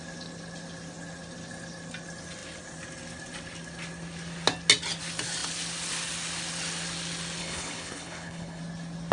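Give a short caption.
Food frying in a wok, stirred with a utensil that knocks against the pan a few times.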